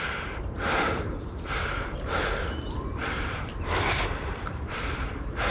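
A mountain biker breathing hard and fast, panting in quick, regular breaths about one every second, out of breath from the ride.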